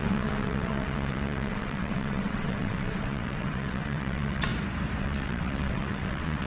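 Steady low rumble and hum of background noise, with one sharp click about four and a half seconds in.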